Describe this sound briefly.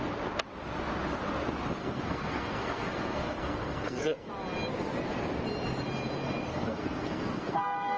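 Busy city street while walking.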